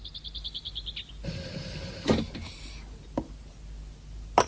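A bird's rapid trill of high chirps, ending about a second in. Then a short hiss and a few sharp clinks of china teapot and cups, the loudest near the end.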